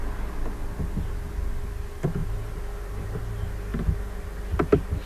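A low steady buzzing hum with a few sharp computer keyboard and mouse clicks: one about one and a half seconds in, then three more toward the end, two of them close together.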